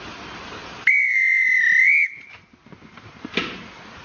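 Railway guard's whistle blown once, a steady shrill blast of just over a second that lifts slightly at the end, signalling the train ready to depart. A short knock follows about a second later.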